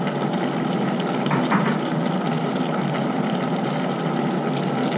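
A pot of curry bubbling on an induction cooker: a steady seething hiss with small crackles.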